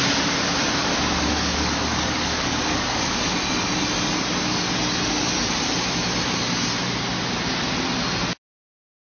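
Steady street traffic noise: a continuous rush of vehicles with a low engine hum underneath, cutting off abruptly about eight and a half seconds in.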